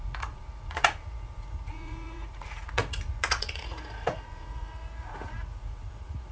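Several sharp clicks or taps at irregular intervals, over a low steady hum.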